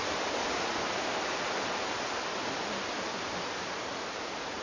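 Whitewater mountain river rushing steadily over rapids, growing slightly fainter toward the end.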